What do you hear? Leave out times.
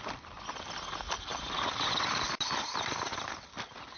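A 1/18-scale electric RC truck driving over loose gravel: motor whirring and tyres crunching and scattering stones.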